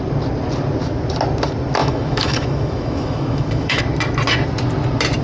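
Irregular sharp clicks and taps of a screwdriver and fingers on the plastic underside of a Toshiba Satellite C655 laptop around its hard drive bay, the loudest about three and a half seconds in, over a low steady hum.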